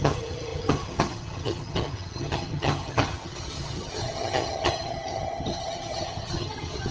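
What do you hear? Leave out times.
JR Kyushu 415 series electric train pulling out of the station and running past, its wheels clicking over the rail joints in a steady clickety-clack.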